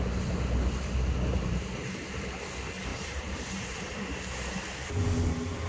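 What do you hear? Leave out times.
Outboard motor of a small inflatable boat running under way, with water rushing and splashing along the hull and wind on the microphone.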